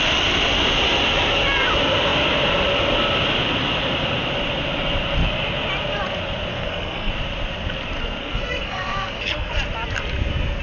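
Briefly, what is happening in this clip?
A twin-engine Airbus A320-family jet airliner on landing approach passes low overhead.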